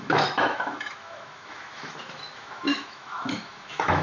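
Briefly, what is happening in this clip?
Chopsticks and utensils clinking and knocking against a metal wok and plates: irregular clatters.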